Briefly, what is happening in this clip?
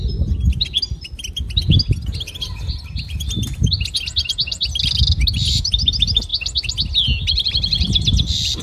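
European goldfinch singing: phrases of rapid, bright twittering trills broken by short pauses. A low, irregular rumble runs underneath.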